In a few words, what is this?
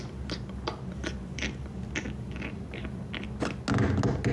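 phone tapping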